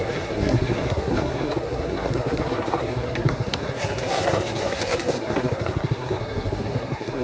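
Motorcycle engine running with a fast low pulse while the bike rides over a rough off-road track, with scattered clicks and knocks.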